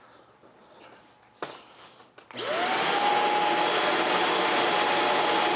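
Shark Stratos corded stick vacuum starting up: after a click, its motor spins up with a quickly rising whine and then runs steadily and loudly.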